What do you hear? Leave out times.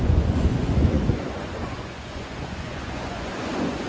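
Small waves breaking and washing up the shallows of a sandy beach in a steady rush of surf.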